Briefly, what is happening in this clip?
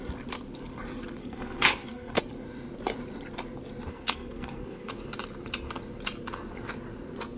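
A person chewing food, heard as faint, irregular clicks and crunches.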